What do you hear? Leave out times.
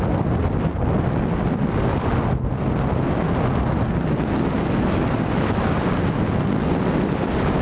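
Wind rushing over the microphone of a camera mounted on a moving car, over the low rumble of the car's engine and tyres on the road.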